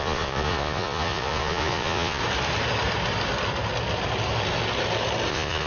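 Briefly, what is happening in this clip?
Old O-scale toy steam locomotives and cars running on model-railroad track: a steady rolling, whirring clatter of wheels and motors over a low hum. Two trains pass each other on parallel tracks.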